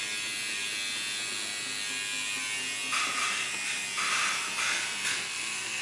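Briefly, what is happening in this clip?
Electric tattoo machine buzzing steadily.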